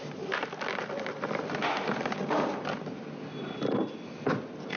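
Hands crushing and crumbling molded blocks of dyed blue powder: irregular dry cracks and crunches as the pieces break apart, with one louder crack about three and a half seconds in.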